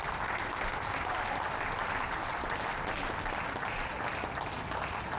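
Audience applauding: dense clapping that starts at the beginning and eases slightly toward the end.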